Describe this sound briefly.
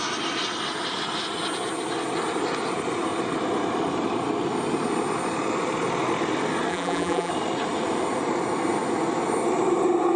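Electric ducted fan model of a UPS freighter jet on its takeoff run and climb-out: a loud, steady rushing whine of the fans.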